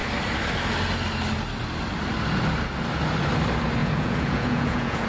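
Street traffic noise: a steady engine drone over road rumble.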